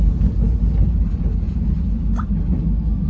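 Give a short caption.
Steady low running rumble of an Indian Railways express train at speed, heard from inside a closed air-conditioned coach.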